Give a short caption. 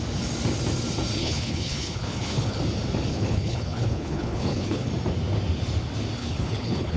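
CPTM electric suburban train running close past on the tracks, steel wheels rumbling and clacking over the rails with thin high wheel squeals.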